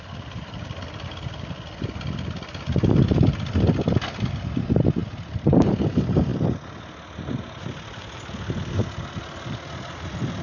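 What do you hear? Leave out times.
A 1999 Fiat 480 tractor's diesel engine running under load as it pulls a fully loaded brick trolley.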